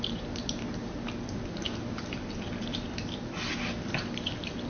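Capuchin monkey licking sauce off a spoon: a run of small, irregular wet clicks and smacks over a low steady hum.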